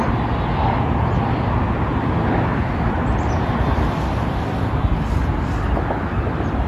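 Steady outdoor background noise on open water: an even, low rush with no distinct event.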